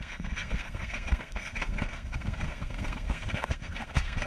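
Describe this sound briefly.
Wind buffeting the camera's microphone and water spray rushing past an inflatable ring towed at speed across the sea.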